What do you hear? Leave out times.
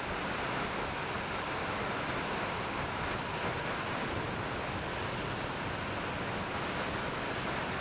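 Steady loud rush of wind noise on the microphone of an action camera mounted low on a moving motorcycle, with road noise from the ride underneath.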